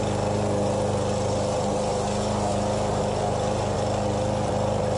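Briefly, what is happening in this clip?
Walk-behind petrol lawn mower running at a steady speed as it is pushed through grass: an even, unbroken engine hum.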